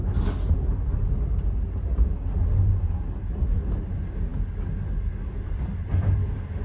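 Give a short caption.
Running noise inside a moving sleeper carriage: a steady low rumble of the wheels on the track.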